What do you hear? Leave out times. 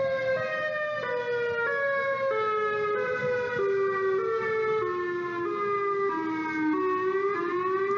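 Several outdoor tornado warning sirens wailing together at slightly different pitches.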